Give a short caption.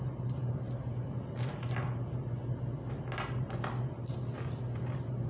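Metal coins clinking and clicking as they are handled and stacked by hand on a table: a string of irregular sharp clinks, a few ringing briefly.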